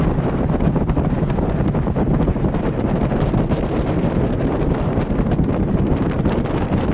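Steady wind buffeting the microphone on a motorboat under way, with the rush of water from the moving hull underneath.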